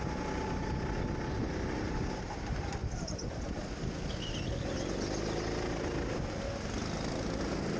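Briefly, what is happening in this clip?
Go-kart motor running hard through laps of an indoor track, its pitch rising and falling as the kart speeds up and slows for the corners, over a constant low rumble and rattle of the kart.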